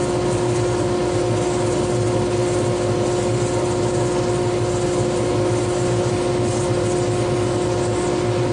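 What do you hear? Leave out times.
Wood lathe running at a steady speed with a constant hum, spinning a pen blank while it is finished by hand.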